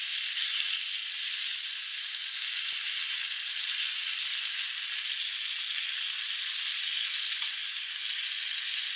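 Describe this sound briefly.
Chopped tomatoes and chilies sizzling steadily in a small frying pan over a portable gas stove, stirred with a wooden spatula, with a few faint taps.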